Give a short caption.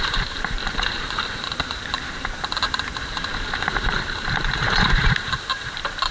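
Mountain bike riding down a dirt singletrack: tyres rolling on the dirt, with the bike rattling and knocking over bumps, a few harder knocks scattered through.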